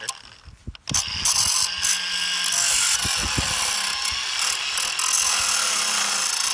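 Angle grinder with a cut-off wheel grinding off metal screws that stick out of a reused wooden board. It runs briefly, drops out about half a second in, then starts again and runs steadily through the rest.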